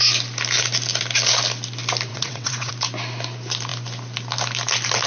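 Irregular crinkling and rustling of a Magic: The Gathering pack's wrapper and cards being handled, thinning out to a few scattered rustles in the middle and picking up again near the end.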